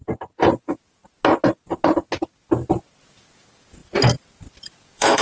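Steel parts clinking and knocking as a home-made keyed adapter sleeve is handled and fitted onto a small petrol engine's output shaft. The knocks come singly and irregularly, with a louder one a little past halfway. Near the end there is a fast run of metallic clicks, about a dozen a second.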